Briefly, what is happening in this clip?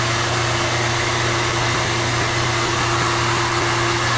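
A steady machine hum and hiss with a low drone and a steady higher tone, unchanging throughout.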